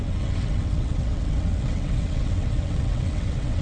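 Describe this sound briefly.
Semi truck's diesel engine idling with a steady low drone, heard inside the cab, with faint scraping of a spatula in an electric skillet.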